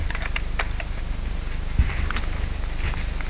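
A few faint sharp clicks and light steps in snow over a steady low rumble: a quick run of ticks in the first second, then a few more near the end.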